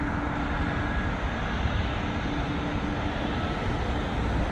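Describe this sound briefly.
Distant Airbus A300-600 freighter's turbofan engines at low power as it lines up on the runway: a steady rushing noise with a faint hum that comes and goes.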